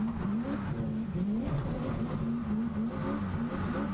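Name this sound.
car engine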